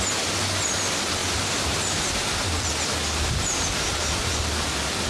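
Wind rustling the leaves of deciduous trees, a steady hiss, with short high bird chirps now and then.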